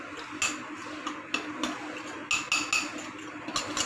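Metal fork clinking and scraping against bowls as gram flour is knocked out into a glass mixing bowl: a run of sharp, irregular clinks, several in quick succession about two and a half seconds in and again near the end.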